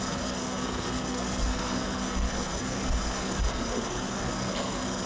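Steady electrical hum and hiss from a webcam microphone, with a few soft, dull low thumps about halfway through.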